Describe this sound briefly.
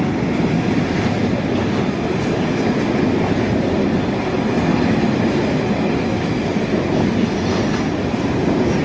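Freight train wagons rolling past at steady speed: a continuous rumble of steel wheels on the rails, with occasional sharp clicks over rail joints.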